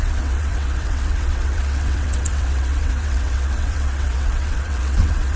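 Steady low hum with an even hiss over it and no speech, with one brief low bump about five seconds in.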